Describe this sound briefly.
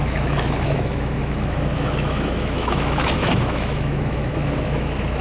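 Fishing boat's engine running steadily with a low hum, under wind and water noise, with a couple of faint knocks.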